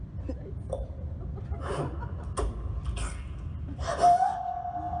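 Theatre audience laughing and gasping in short scattered bursts, then a loud voice cries out about four seconds in and holds one note for about a second.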